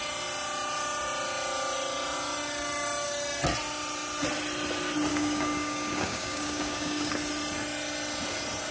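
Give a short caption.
Hydraulic pump motor of a vertical used-clothes baler running with a steady hum.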